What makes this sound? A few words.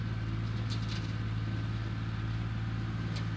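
tractor engine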